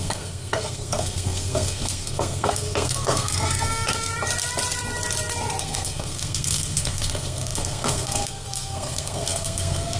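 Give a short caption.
Chopped coconut pieces sizzling as they roast in a nonstick kadai, stirred with a wooden spatula that clicks and scrapes against the pan many times. The coconut is being fried until lightly browned.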